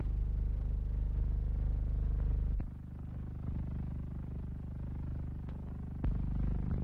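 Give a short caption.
Engines of the Blackburn Iris III three-engined biplane flying boat running with propellers turning: a steady drone that shifts in pitch and level several times, with a few faint clicks.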